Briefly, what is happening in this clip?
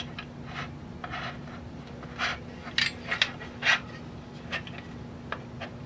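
Irregular light clicks and knocks of metal parts being handled and fitted together by hand: the aluminium extrusion column and slide pieces of a mini milling machine kit being assembled.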